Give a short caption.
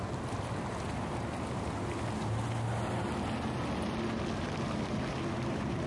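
Steady outdoor wind and traffic noise.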